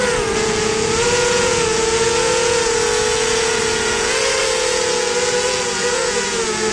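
FPV quadcopter's motors and propellers whining steadily, the pitch wavering up and down a little as the throttle changes, heard from the drone's onboard camera.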